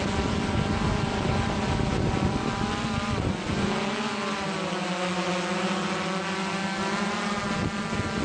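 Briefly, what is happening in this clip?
Helicopter running steadily, heard from on board as a dense engine and rotor noise with a constant low hum.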